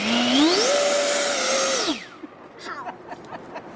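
70mm electric ducted fan of an FMS Yak 130 RC jet in a static run-up: a whine rising in pitch over about a second, held at high throttle for about a second, then winding down about two seconds in.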